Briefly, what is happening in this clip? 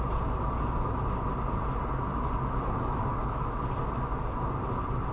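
Road and engine noise of a car driving at city speed, heard from inside the cabin: a steady rumble with a constant hum running through it.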